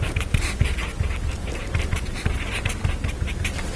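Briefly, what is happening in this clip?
A pen writing on paper: faint, irregular scratching strokes in quick succession.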